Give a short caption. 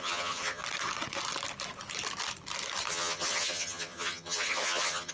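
Paper wrapper crinkling as it is unwrapped by hand: a dense, continuous run of small crackles and rustles.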